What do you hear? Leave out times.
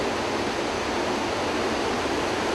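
Floodwater rushing through the open spillway gates of Kaw Dam during a flood release: a loud, steady roar of water with no let-up.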